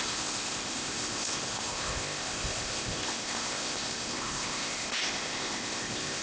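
Leafy plants rustling and stems snapping as greens are picked by hand, over a steady outdoor hiss. Small scattered clicks, with one sharp snap about five seconds in, the loudest sound.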